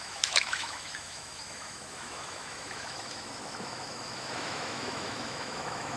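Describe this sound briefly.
Gentle water lapping and trickling in a shallow cove.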